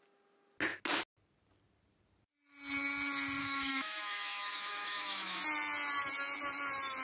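Side cutters snipping wire twice in quick succession, the loudest sounds here. Then a small electric rotary tool with a cut-off disc runs with a steady high whine as it cuts through a braided silver wire. Its pitch steps down slightly about a second after it starts, and it stops suddenly.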